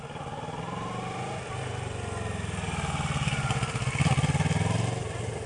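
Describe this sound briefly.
Motorcycle engine running at low speed, its pitch rising and falling over and over as the rider opens and closes the throttle through tight turns.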